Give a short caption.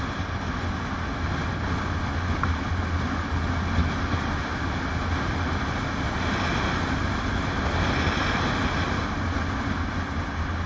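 Motorcycle engine running at a steady low hum while riding, with wind rushing over the microphone.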